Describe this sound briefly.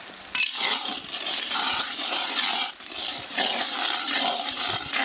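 Chopped onions and green chillies sizzling in hot oil in a wok.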